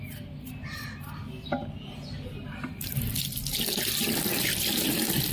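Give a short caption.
Water from a tap running and splashing into a ceramic washbasin.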